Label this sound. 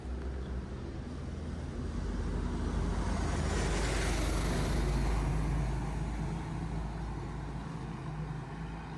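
truck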